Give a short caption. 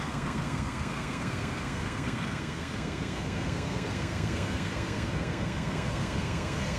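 Claas Lexion 8700 combine harvesting corn.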